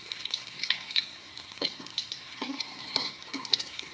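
Hot oil crackling and popping around battered fried chicken (ayam kremes) in a wok, with a spatula scraping and knocking against the wok a few times as a piece is lifted out.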